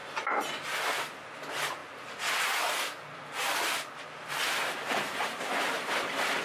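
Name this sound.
board rubbing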